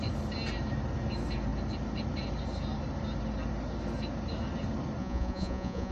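Truck engine running steadily as the truck rolls slowly, heard from inside the cab, with scattered light clicks and rattles.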